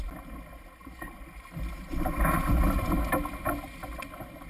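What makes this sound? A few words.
kayak water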